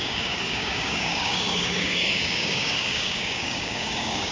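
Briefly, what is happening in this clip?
Road traffic noise as a convoy of SUVs drives past: a steady rush of engines and tyres, with brief high-pitched tones sounding now and then.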